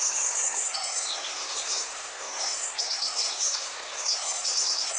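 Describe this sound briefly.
Many songbirds chirping and singing together: high, overlapping chirps and fast trills of rapidly repeated notes with no pause, over a steady background hiss.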